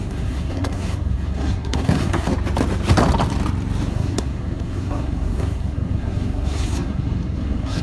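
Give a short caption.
A person in winter clothes slipping and falling on rink ice: several thumps and scrapes.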